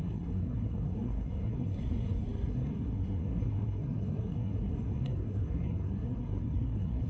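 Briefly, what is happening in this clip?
Steady low rumble of airliner cabin noise inside an Airbus A321.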